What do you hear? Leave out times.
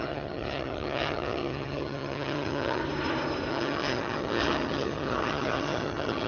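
Turbofan engines of Cessna Citation business jets on approach: a steady jet rush with high whistling tones that slowly fall in pitch.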